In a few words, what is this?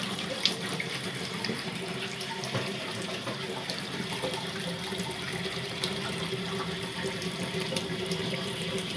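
water tap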